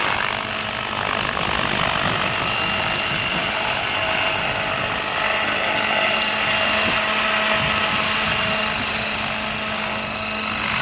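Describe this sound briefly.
F3C-class radio-controlled model helicopter hovering and flying low.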